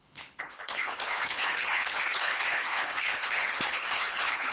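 Audience applauding in a lecture hall, a dense clatter of many hands clapping that starts about half a second in.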